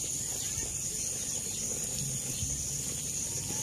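Garden hose spraying water onto a bed of seedlings, a rough steady rush, with a constant high-pitched insect drone behind it.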